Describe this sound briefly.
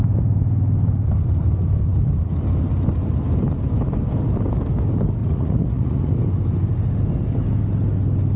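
Harley-Davidson Softail Heritage Classic's V-twin engine running steadily through its exhaust. Its low note drops and rises a few times as the throttle changes.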